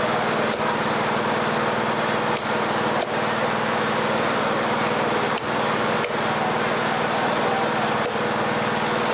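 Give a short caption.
A small engine runs steadily throughout, with irregular sharp knocks of a knife and cleaver striking a thick chopping block as fish is cut into steaks.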